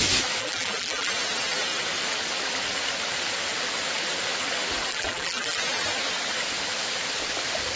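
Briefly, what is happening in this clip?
Steady rushing outdoor ambience, an even hiss like flowing water, with a few faint ticks.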